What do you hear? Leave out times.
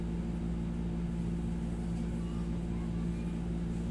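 A steady low mechanical hum at an even level.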